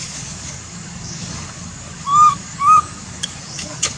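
Baby macaque giving two short coo calls about half a second apart, each rising then falling in pitch, then a quick run of sharp clicks near the end. These are the infant's calls to its mother to come and nurse it.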